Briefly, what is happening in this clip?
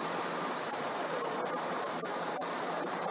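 Electric commuter train: briefly running past.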